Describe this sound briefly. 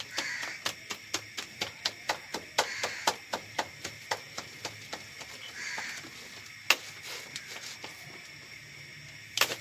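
Hands slapping a ball of roti dough back and forth between the palms to flatten it by hand.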